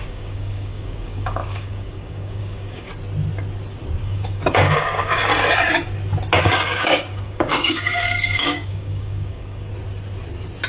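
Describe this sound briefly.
Metal fork and knife clinking and scraping on a china plate while cutting into a cheese-topped potato galette, in several short bursts with pauses between.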